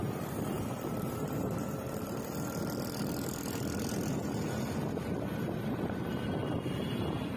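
Wind rushing over the microphone of a motorbike ridden through city traffic, a steady loud rumble, with a faint whine slowly rising in pitch that stops about six seconds in.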